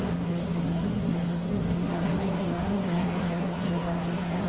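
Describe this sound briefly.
Steady low electrical hum with a faint hiss above it, unchanging throughout.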